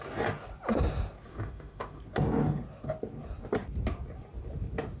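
Light, scattered clicks and knocks of small parts and tools being handled on a workbench, about six separate taps, the strongest about a second in.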